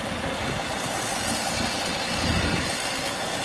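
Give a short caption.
Small gas-engine handheld saw cutting old wooden crossing boards.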